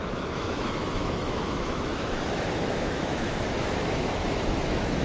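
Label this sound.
ocean waves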